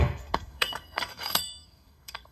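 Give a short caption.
Metal clinks and clanks of coil-spring compressor clamps and their threaded rods being taken off a car's front strut spring. A string of small knocks comes first.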